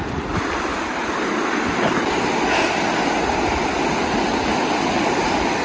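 A shallow, fast river running over stones: a steady rush of water that grows a little louder about one and a half seconds in.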